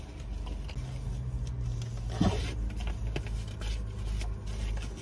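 Light rustling and small clicks of things being handled in a parked car's cabin, over a steady low hum that sets in about a second in. A short murmur comes about two and a half seconds in.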